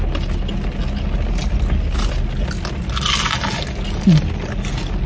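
A crisp battered onion ring bitten with a loud crunch about three seconds in, with softer crunchy chewing around it.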